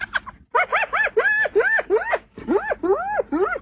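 Spotted hyena giggling: a rapid run of high, arching yelps, about four a second, in two bouts with a brief break halfway.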